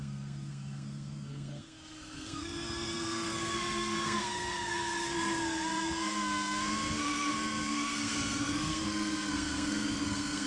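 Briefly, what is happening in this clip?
SpeedyBee 35 cinewhoop FPV drone's motors and propellers whining in flight, the pitch wavering slightly with the throttle.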